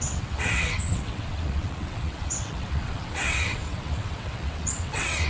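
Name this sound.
crow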